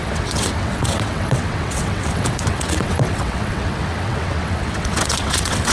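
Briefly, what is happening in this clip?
A cat rummaging with its head in a plastic bag of individually wrapped candy chews.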